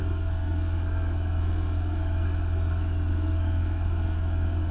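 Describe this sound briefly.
Single-engine propeller aircraft's engine and propeller running steadily in flight, heard from inside the cabin: a loud, constant low hum with steady higher tones above it.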